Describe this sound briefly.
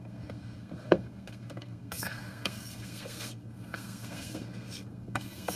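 A utensil scraping and rubbing across a flexible plastic cutting mat in irregular short strokes, pushing chopped pieces into a plastic pressure-cooker pot.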